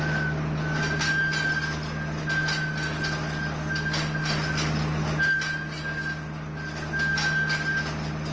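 Gabion (hexagonal wire netting) machine running: a steady low motor hum under irregular metallic clicking and clattering, with a high whine that cuts in and out about once a second.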